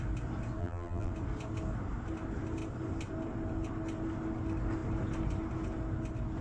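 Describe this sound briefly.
Mitsubishi Crystal Mover C810A light rail train running along the guideway: a steady rumble of rubber tyres with a steady electric traction motor whine, heard from inside the car.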